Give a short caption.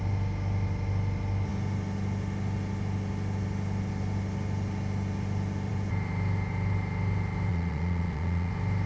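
Two Bitzer 6J-33.2Y six-cylinder semi-hermetic reciprocating refrigeration compressors running steadily together: a deep, evenly pulsing hum with a faint higher whine.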